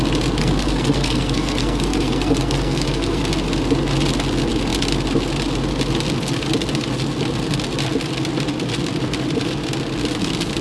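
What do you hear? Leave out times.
Heavy rain pattering on a car's windscreen and body while driving on a soaked road, heard from inside the car, over a steady hum of tyres and engine.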